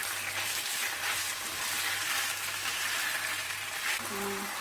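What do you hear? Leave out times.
Diced chicken breast frying with onion and carrot in oil in a nonstick frying pan, a steady sizzle, with a spatula stirring it at times.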